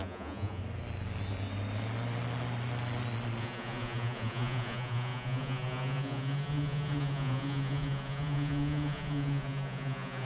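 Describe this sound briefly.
Quadcopter drone's motors and propellers buzzing loudly, heard from its own onboard camera, as the drone descends.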